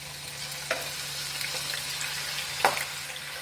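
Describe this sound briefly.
Thin slices of green banana deep-frying in hot oil in a pan.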